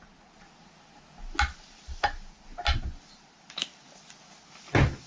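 Small tools being handled and set down on a fly-tying bench: a handful of light, separate clicks and taps, then a louder knock about five seconds in.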